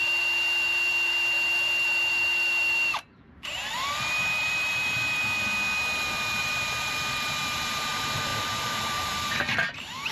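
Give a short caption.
Power drill with a small black-oxide bit boring a center-punched pilot hole in metal.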